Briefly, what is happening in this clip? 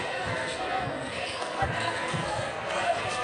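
A basketball being dribbled on a hardwood gym floor, short repeated thuds under the murmur of a crowd in a large echoing gym.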